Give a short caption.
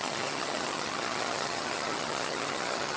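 Small creek swollen into a flood after torrential rain, muddy whitewater rushing over rocks and through rapids in a loud, steady wash of noise.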